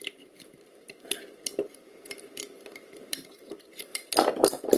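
Small metal tools, a thin screwdriver tip and a knife blade, clicking and scraping against metal discs and an aluminium housing while prying parts loose, with a louder scrape lasting about half a second near the end.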